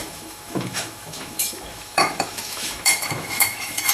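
Metal cup and mesh strainer clinking against the rim of a steel saucepan: a few sharp metallic clinks in the second half, one ringing briefly.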